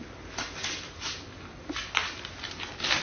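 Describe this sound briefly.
Crinkly rustling of tissue paper as a dog noses through it.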